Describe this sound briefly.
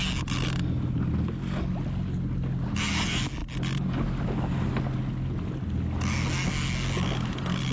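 Jet ski engine idling steadily.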